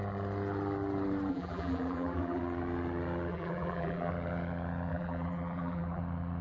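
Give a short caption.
Light propeller airplane's piston engine making a low fly-by pass.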